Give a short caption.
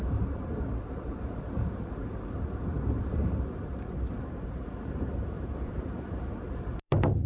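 Road noise inside a moving car: a steady low rumble of engine and tyres.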